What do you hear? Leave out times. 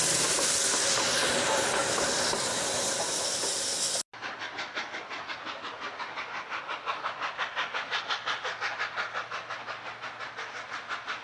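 Steam locomotive working hard as it approaches and passes close by.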